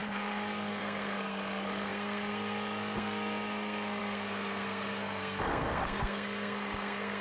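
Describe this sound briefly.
Peugeot 306's 1.4-litre four-cylinder petrol engine idling.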